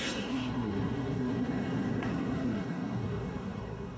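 Table saw with a 3/4-inch stacked dado blade finishing a rabbet cut, the cutting noise ending within the first half-second as the board clears the blade. The blade then spins free with a steady hum; after a sharp click about two seconds in, its whine starts falling slowly in pitch as the saw coasts down.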